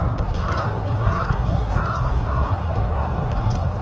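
A bird calling about five times in the first three seconds, the last two calls short rising-and-falling notes about half a second apart, over a steady low background rumble.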